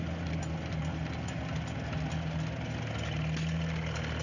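Antique McCormick Farmall B tractor's four-cylinder engine running steadily, swelling slightly a little past three seconds in.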